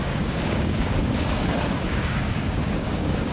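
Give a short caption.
Small waves washing onto a shingle beach.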